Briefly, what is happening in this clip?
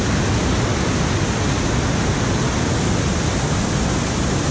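Loud, steady rush of a waterfall on a river in high flood, tons of whitewater pouring over a rock ledge.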